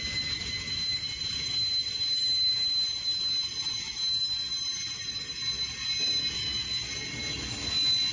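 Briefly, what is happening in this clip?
Double-stack container train rolling past: a continuous rumble and clatter of steel wheels on the rails.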